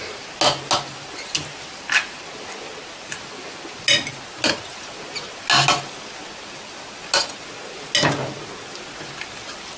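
A perforated metal skimmer and a fork clinking against a stainless steel pot and a plate while chicken wings are lifted out of broth: about a dozen sharp, irregular clinks, the loudest just past the middle.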